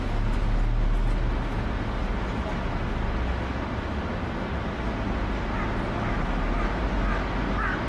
Neue Maastrichter Str., Köln - bird, train, street ambience
early morning street ambience, a bird in the tree, a train passes-by
(Sony PCM D50)
3 March, 18:35